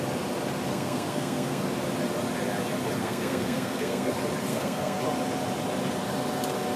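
Steady flight-deck noise of an airliner climbing after takeoff: an even rush of air and ventilation under a low, steady hum.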